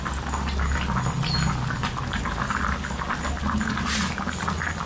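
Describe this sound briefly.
Chicken and potato curry in coconut milk simmering in a wide aluminium wok, bubbling with a steady stream of small pops.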